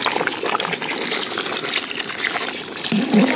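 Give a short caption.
Milk poured from a bowl into a large pan of simmering mixed-vegetable curry, the stream splashing and gurgling into the bubbling gravy.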